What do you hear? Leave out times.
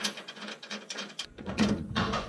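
Irregular knocks, clanks and clicks of a wrench on 3/8-inch mounting bolts and lock nuts as an auxiliary fuel tank's bolts are tightened from under a pickup bed, with scraping and handling noise in between.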